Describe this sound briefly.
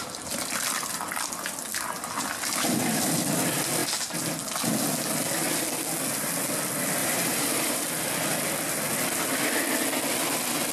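Garden hose spraying water onto a vinyl projection screen.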